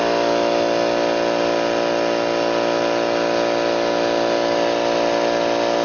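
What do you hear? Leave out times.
Central Pneumatic 2.5 HP, 21-gallon, 125 PSI tank air compressor running steadily just after switch-on, pumping up its tank.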